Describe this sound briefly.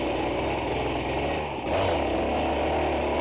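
Dirt bike engine, loud and close.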